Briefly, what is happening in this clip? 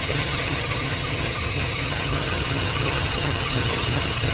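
2003 Chevy Suburban's Vortec V8 idling steadily on a cold start, the condition in which the owner says it runs badly.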